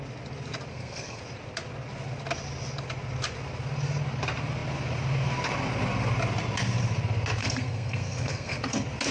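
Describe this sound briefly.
Scattered small clicks and taps of a screwdriver and hands on hose clips and engine-bay fittings as a rubber air-intake pipe is worked loose.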